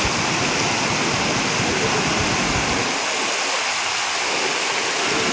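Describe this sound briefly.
Fast, muddy floodwater rushing steadily through a breach in an embankment road.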